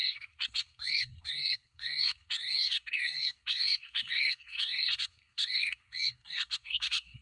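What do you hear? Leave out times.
Sooty-headed bulbul held in the hand, screaming in distress.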